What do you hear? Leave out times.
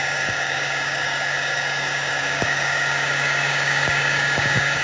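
Cooling fan of a home fiber-optic phototherapy (bili blanket) light unit running: a steady whir and hiss over a low, even hum, with a few faint ticks.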